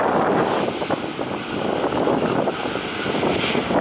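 Jet engines of a Japan Airlines Boeing 787-8 running as the airliner rolls along the runway: a loud, steady noise that dips slightly around the middle.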